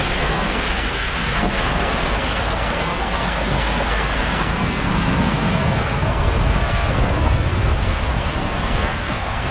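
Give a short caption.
Sailboat's bow wave rushing and splashing along the hull as it motors over calm sea, with wind buffeting the microphone. A steady low engine hum runs underneath.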